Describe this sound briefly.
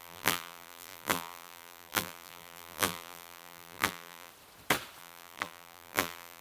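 A blade chopping into dry wood.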